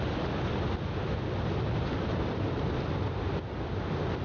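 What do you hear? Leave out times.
Steady roar of surf breaking on a beach under a typhoon swell, with wind rumbling on the microphone.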